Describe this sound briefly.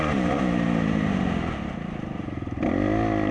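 Dirt bike engine revving up and down as it is ridden hard over a rough trail, its pitch climbing and dropping again and again through throttle and gear changes. Occasional clattering knocks come through over the engine.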